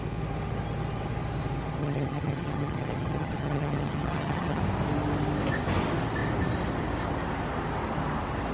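Steady roadside traffic noise: the engines and tyres of passing vehicles, a box truck among them, with a constant low hum.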